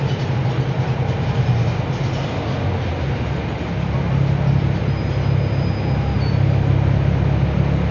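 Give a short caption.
Cummins ISL9 diesel engine of a NABI 40-SFW transit bus running under way, heard on board as a steady low drone.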